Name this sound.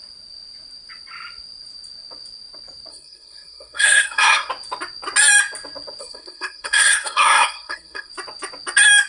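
junglefowl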